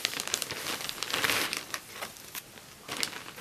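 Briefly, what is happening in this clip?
Plastic bag crinkling in irregular bursts as it is handled.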